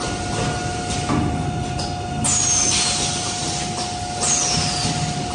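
Automatic panettone cup forming machine for round corrugated paperboard cups running: a steady mechanical hum with a constant tone, broken twice by a sharp hiss with a falling whistle.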